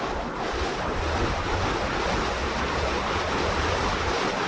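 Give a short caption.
Steady rushing noise of wind on the microphone.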